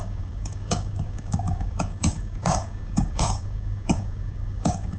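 Single keys pressed on a computer keyboard, about ten separate keystrokes at uneven intervals, stepping through software menus.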